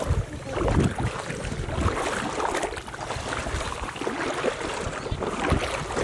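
People wading through shallow, weed-covered floodwater, their steps making irregular splashes and sloshes.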